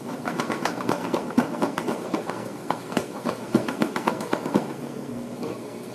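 A dog digging and scratching at its bed with its claws: a fast, uneven run of scratching strokes that starts about half a second in and stops about five seconds in.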